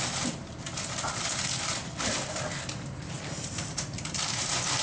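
Plastic food packaging crinkling and rustling in irregular bursts as items are rummaged through and pulled out.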